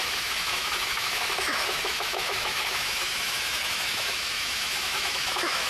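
Paper towel rubbing and scuffing over a plastic washer reservoir as it is wiped clean, in short strokes over a steady hiss.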